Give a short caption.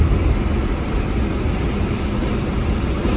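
Steady low rumble of a car being driven through city traffic.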